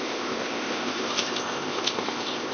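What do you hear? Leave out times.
Steady rush of a trout stream's water running over a riffle.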